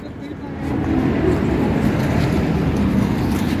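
Road traffic noise swelling about a second in and then holding steady.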